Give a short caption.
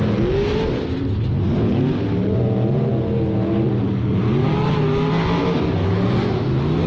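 Engines of several rear-wheel-drive demolition derby cars revving and accelerating at once. Their pitches rise and fall and overlap throughout.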